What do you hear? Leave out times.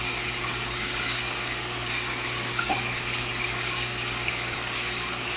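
Steady trickle and splash of aquarium water circulating, over a steady low hum, with a couple of faint clicks.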